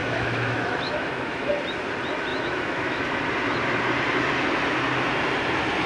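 Steady outdoor background noise with a low hum, and a few faint high bird chirps between one and four seconds in.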